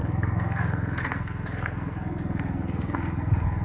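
Small motorcycle engine running steadily at low revs, a fast even low throb, with a few light clicks and rattles over it.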